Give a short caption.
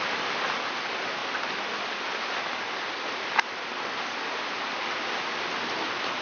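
Steady heavy rain pouring down on a wooden deck and garden.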